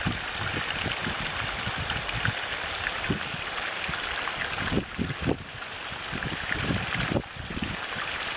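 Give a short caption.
A small stream of water spilling over a bank into a shallow pool: a steady rushing splash with uneven low gurgles.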